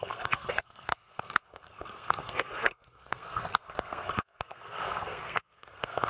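Feet wading through shallow floodwater, a sloshing splash with each step about every second or so, over the rush of moving water, with scattered sharp clicks.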